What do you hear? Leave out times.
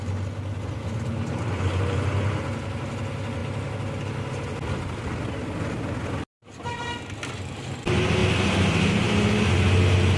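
Lorry engine running steadily with road noise, heard from inside the cab while driving.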